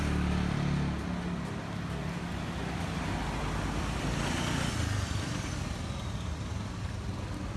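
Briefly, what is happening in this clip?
Street traffic: motor scooters and cars passing close by, their engines swelling and fading several times.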